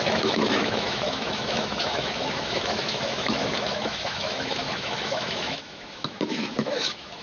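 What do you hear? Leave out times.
A metal pot of greens boiling over a wood fire, with a steady bubbling hiss. Utensils knock and clink against the pot now and then, one clink ringing briefly.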